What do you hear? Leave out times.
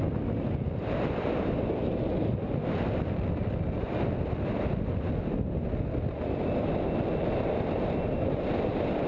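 Wind rushing over the microphone of a harness-mounted camera as a paraglider climbs under winch tow: a loud, steady rush of air.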